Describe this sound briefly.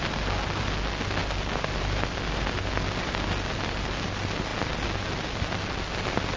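Steady rain, an even hiss with fine pattering, over a steady low hum.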